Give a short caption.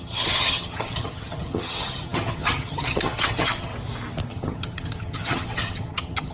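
A dog moving about on a tile floor with a toy in its mouth.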